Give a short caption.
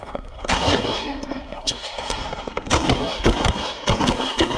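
Semi-automatic pistol firing a long rapid string of shots, many in quick pairs, with brief gaps between groups as the shooter moves between targets.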